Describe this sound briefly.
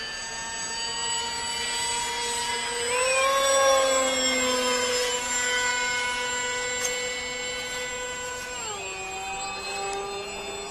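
Distant whine of a radio-controlled model airplane's motor flying overhead.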